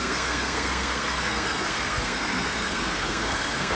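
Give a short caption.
Handheld hair dryer blowing steadily as it dries wet hair.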